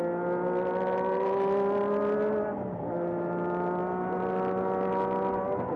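Renault RE40 Formula 1 car's 1.5-litre turbocharged V6, heard onboard, accelerating along a straight. The engine note climbs steadily, then drops as the car shifts up about two and a half seconds in and again about five and a half seconds in.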